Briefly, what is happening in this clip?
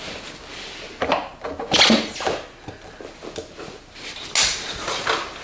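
Metal parts and tools being handled at a motorcycle's rear wheel: scattered clinks and knocks.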